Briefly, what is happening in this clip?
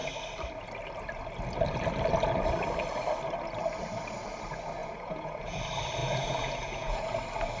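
Scuba diver's regulator breathing underwater, heard through a camera housing.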